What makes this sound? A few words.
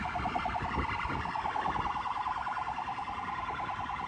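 siren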